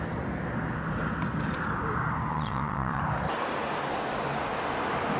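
Steady road and engine noise inside a moving car's cabin, a low rumble under a rushing hiss. About three and a half seconds in it changes abruptly to a lighter steady rushing noise with much less rumble.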